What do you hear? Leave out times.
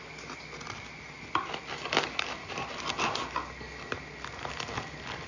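A knife cutting through a crusty homemade cheese-filled bread loaf on a wooden board: the baked crust crackles and crunches in irregular bursts, with the blade and the pieces knocking lightly on the board as slices are cut and set aside.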